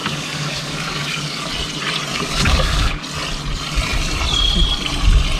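Water trickling and dribbling steadily, with a couple of low bumps and a brief high tone about four and a half seconds in.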